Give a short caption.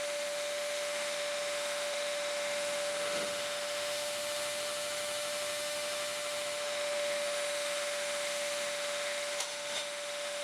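Dyson canister vacuum cleaner running steadily with a high whine, its hose nozzle being run over a dog's coat.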